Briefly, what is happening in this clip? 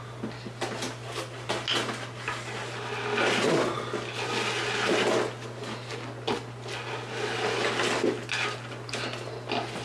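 Fried shrimp and fish pieces being handled and shifted on a wooden cutting board: scattered light clicks, knocks and rustles at irregular moments, over a steady low hum.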